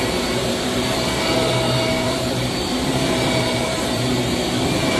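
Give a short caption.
Shark Navigator upright vacuum cleaner running on carpet: a steady motor whine over the rush of suction.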